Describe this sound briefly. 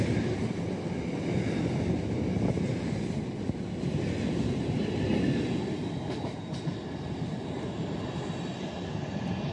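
Container wagons of an intermodal freight train passing at speed.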